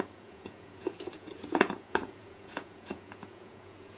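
Scattered light clicks and knocks of plastic as the clear plastic bowl and lid of a small food chopper are handled; the motor is not running. The sharpest knocks fall about two seconds in.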